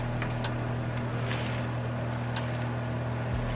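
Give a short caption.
A steady low hum, with a few faint clicks scattered through it.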